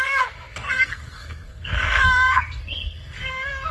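Chickens squawking: about five separate drawn-out calls. The loudest, a steady one, comes about two seconds in, and a short rising-and-falling call follows near the three-second mark.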